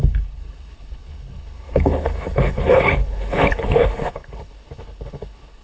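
Water splashing and churning, heard from underwater through a GoPro's waterproof housing. It opens with a sharp knock, then about two seconds of dense, crackling splashing about two seconds in, which fades out.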